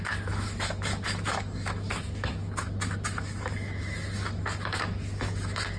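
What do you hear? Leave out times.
Ink blending tool dabbed and swiped along the edges of a sheet of paper: a quick, irregular run of scratchy, papery strokes and taps, with the sheet being handled and turned, over a low steady hum.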